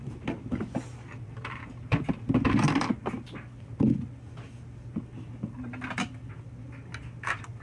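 Plastic LEGO pieces clicking and rattling as the model house is handled and its upper floors lifted off, with a rustle about one and a half seconds in and one sharp knock about three and a half seconds in.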